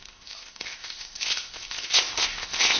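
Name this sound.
card pack wrapper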